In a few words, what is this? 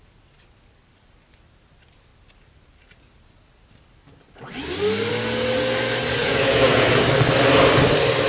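vacuum cleaner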